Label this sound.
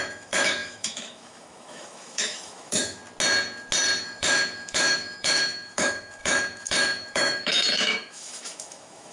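hammer and anvil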